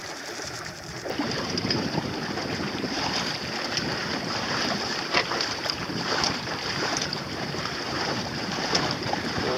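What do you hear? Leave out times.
Wind buffeting the microphone over the rush and slap of water against a small boat's hull as it moves through light chop.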